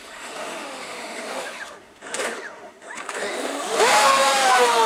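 Brushless electric motor of a Fei Lin FT012 RC racing boat whining, its pitch rising and falling with the throttle, then climbing about three and a half seconds in to a loud, steady high whine at full throttle.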